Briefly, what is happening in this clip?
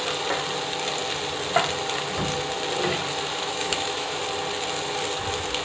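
Water chestnut and potato pieces sizzling in hot oil in a non-stick kadhai, with a spatula scraping and clicking against the pan as they are stirred.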